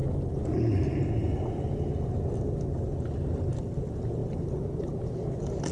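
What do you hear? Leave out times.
Steady noise of a bass boat's outboard motor running, mixed with wind and water rush.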